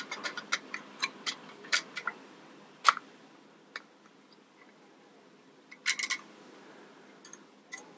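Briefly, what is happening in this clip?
Plastic Mega Bloks building bricks clicking and tapping as they are handled and pressed together.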